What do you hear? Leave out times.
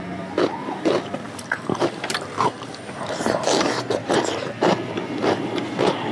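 A person eating rice, dal and vegetable curry with the hand: chewing and biting mouthfuls.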